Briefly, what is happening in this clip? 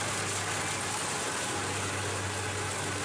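Kubota DC-70 Plus combine harvester running steadily while harvesting rice: its diesel engine gives a constant low hum under a wide hiss from the machinery.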